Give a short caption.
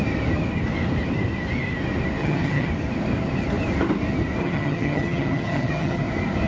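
Electric commuter train running at speed, heard from inside the front car: a steady rumble of wheels on rail with a faint, steady high whine over it.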